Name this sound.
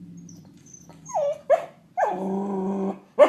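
dog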